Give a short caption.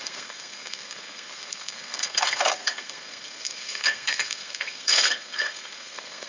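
Food sizzling in a pan, stirred with a utensil, with scattered sharp clinks and scrapes.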